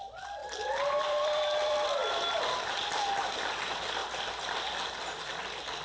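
Auditorium audience applauding, with a few voices whooping and cheering over it in the first couple of seconds. The clapping swells quickly, then slowly tapers off.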